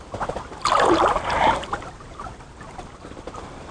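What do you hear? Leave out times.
River water splashing and sloshing around the legs of someone wading across a shallow rocky stream. It comes in about four separate bursts with quieter stretches of running water between them.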